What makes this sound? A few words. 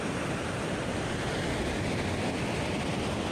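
ocean waves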